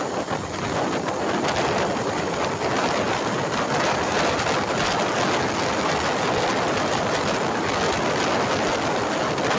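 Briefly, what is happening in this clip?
Loud, steady wind rush over the microphone of a phone held out from a moving motorcycle.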